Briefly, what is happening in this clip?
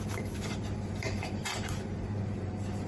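Kitchen knife slicing a clementine into rounds on a plastic cutting board.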